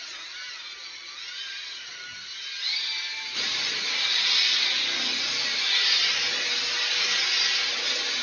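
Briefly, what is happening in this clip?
Cordless drill spinning a polishing pad with rubbing compound against a plastic headlight lens.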